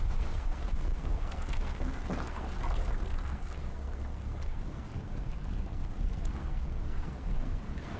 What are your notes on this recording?
Sound of the waves, Very hot weather, Zoom H6 XY